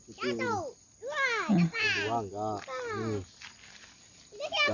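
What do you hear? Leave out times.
Voices talking in words not made out, over a steady high-pitched drone of insects.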